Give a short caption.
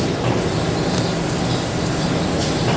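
Steady low hiss of a lit gas stove burner under a pot of heating oil, with a few faint ticks.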